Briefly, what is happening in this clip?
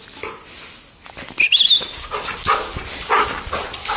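Two giant schnauzers, an adult and a puppy, play-fighting: irregular short dog noises and scuffling.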